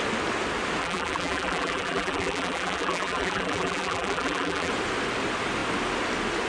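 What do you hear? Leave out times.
Steady, even rush of flowing water from a mountain stream, with no other event standing out.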